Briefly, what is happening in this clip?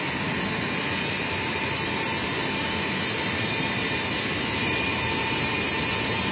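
Ilyushin Il-76 transport's four turbofan engines running as the plane rolls along the runway: a steady jet noise with a high whine, growing slightly louder.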